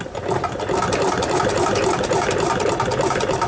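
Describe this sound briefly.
Hand-cranked Jones Family CS sewing machine sewing a test seam through cloth, its needle and shuttle mechanism running in a quick, even clatter.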